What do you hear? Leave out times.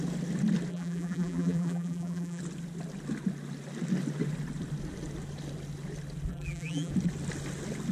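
Small waves washing and lapping against a rocky shoreline.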